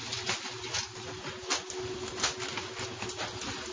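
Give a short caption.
Tuna slapping onto a fishing boat's deck as they are flung in on rods.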